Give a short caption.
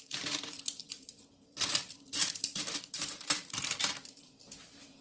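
Loose coins clinking and jingling as hands rummage through a heap of small copper cent coins in a plastic tray and pick them out, in quick irregular clusters of clicks with a couple of brief pauses.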